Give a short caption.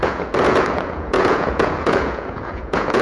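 Fireworks display.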